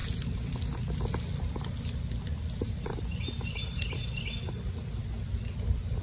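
Outdoor ambience at a home apiary: a steady low rumble with scattered light taps and clicks, and a bird's short run of chirps about three and a half seconds in.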